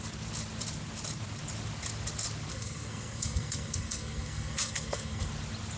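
A scatter of light, sharp clicks and taps, bunched together a little past the middle, over a steady low hum.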